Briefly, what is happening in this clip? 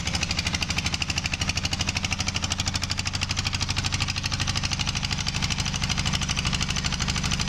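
Single-cylinder Lister diesel engine running steadily at a constant speed, its firing strokes making a fast, even beat.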